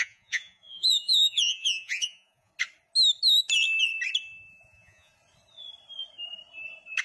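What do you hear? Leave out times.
Oriental magpie robin singing.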